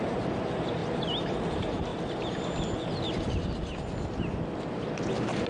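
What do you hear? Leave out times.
Outdoor pond-side ambience.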